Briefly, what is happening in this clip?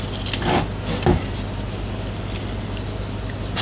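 Scattered light clicks and taps from soldering tools working the pins of a circuit board.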